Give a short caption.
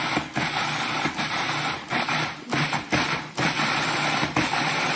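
Cuisinart food processor motor running steadily as it chops onion, garlic, ginger and chili into a paste.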